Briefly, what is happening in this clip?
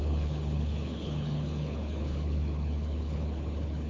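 Departing Duronto Express passing close by at low speed.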